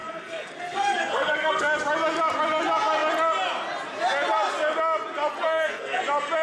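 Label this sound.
buzzer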